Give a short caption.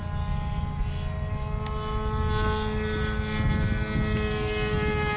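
Great Planes Revolver model airplane's O.S. Max .75 glow engine running steadily at high revs in flight.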